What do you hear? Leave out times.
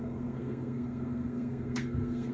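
A steady low hum with a few fixed low tones, like a small motor or electrical hum.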